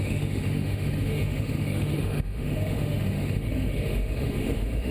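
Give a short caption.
Komatsu PC300 excavator's diesel engine running steadily under working load, heard from inside the operator's cab.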